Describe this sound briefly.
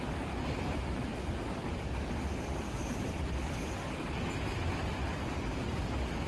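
Loaded open freight wagons rolling past on the rails.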